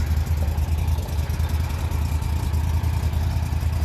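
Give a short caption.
Twin outboard motors running together, a steady low drone, as the boat is under way.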